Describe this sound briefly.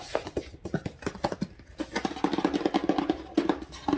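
Hands handling a boxed massage pillow's cardboard packaging, making dense, irregular crinkling, scratching and clicking.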